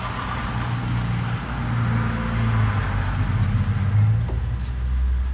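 A vehicle engine running steadily, a low hum that shifts lower about four seconds in.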